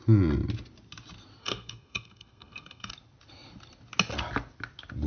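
Irregular sharp plastic clicks and snaps as the circuit board is pried out of an ELRO RM120c smoke detector's plastic housing by hand. A short vocal sound comes just after the start, and another near the end.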